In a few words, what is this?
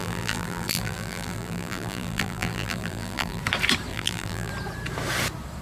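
chicken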